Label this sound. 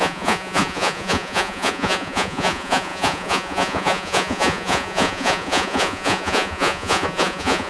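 steam locomotive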